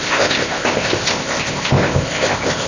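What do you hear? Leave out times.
Hailstorm with heavy rain: hailstones and rain pelting a tiled patio and lawn, a dense steady clatter of many small hits.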